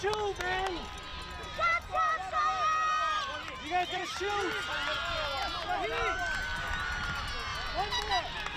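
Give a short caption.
Many voices shouting and calling across a soccer field, overlapping and coming in short bursts, with some calls held for a moment. Occasional sharp knocks sound among the voices.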